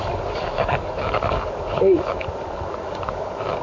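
Steady background hiss with one short, falling voice-like sound about two seconds in.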